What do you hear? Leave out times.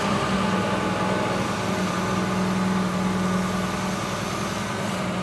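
Cat 326F L tracked excavator's diesel engine running while the hydraulics move the boom, stick and tilting bucket.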